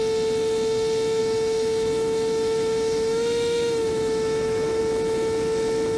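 Magni M24 gyroplane's engine and pusher propeller running steadily in flight, with a strong droning tone over a rush of wind. The pitch rises slightly for a moment about three and a half seconds in.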